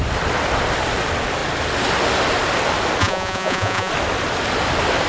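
Small sea waves washing steadily over a rocky, seaweed-covered shore.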